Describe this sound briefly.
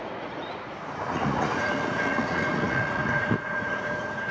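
Railway pedestrian-crossing warning bells ringing with a rapid, repeating ding and a steady high tone, over the low rumble of an approaching train.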